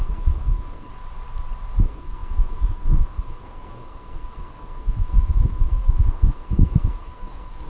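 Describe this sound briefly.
Soft, irregular low thumps and rumbles of a hand and paintbrush working on a canvas laid flat on a table.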